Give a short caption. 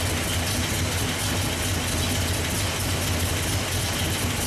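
Pontiac 428 V8, bored .030 over, idling steadily.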